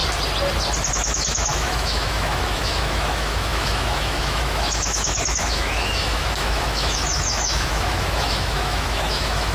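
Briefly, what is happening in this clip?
Birds singing over a steady rush of flowing water.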